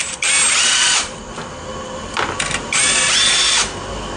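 Cordless driver running twice in short bursts, its motor whine rising in pitch as it spins, with a few sharp clicks in between; it is backing bolts out of a hybrid inverter.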